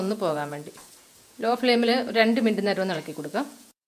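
Onions and spice powders sizzling in oil as they are stirred in a nonstick frying pan with a wooden spatula, under a woman's voice. The sound cuts off abruptly just before the end.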